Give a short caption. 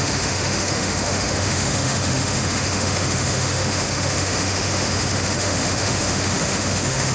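Vintage Fahr MDL self-propelled combine harvester running under load while cutting and threshing wheat: a steady mechanical drone of engine and threshing machinery.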